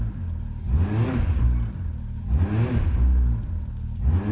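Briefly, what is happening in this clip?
Can-Am Maverick X3 side-by-side's turbocharged three-cylinder engine idling.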